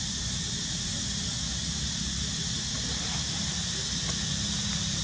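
Steady hiss over a low rumble, with a couple of faint ticks.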